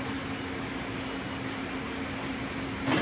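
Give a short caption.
CONTOR CTCS165 cold flying saw and its inline steel-pipe line running with a steady mechanical drone and hum.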